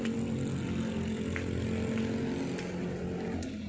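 A steady engine drone with an even, unchanging pitch that fades out shortly before the end.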